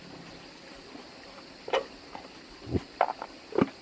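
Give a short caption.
Scattered light clicks and knocks of chestnuts and a metal cooking pot being handled.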